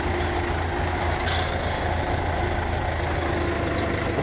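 Ursus tractor's diesel engine running steadily at low revs, heard from inside its cab as the tractor creeps backwards.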